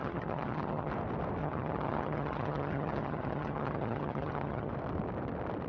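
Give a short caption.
Strong wind blowing over the microphone: a loud, steady rushing noise with low buffeting.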